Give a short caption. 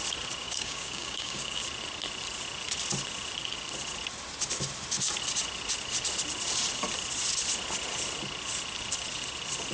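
Small plastic clicks and taps as fingers handle a Hasbro Lightning Collection action figure and fit a blaster accessory into its hand.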